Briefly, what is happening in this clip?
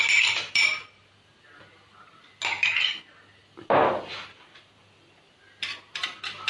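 Wire whisk beating a runny egg-and-milk mixture in a glass bowl, its wires clinking sharply against the glass in quick runs of strokes.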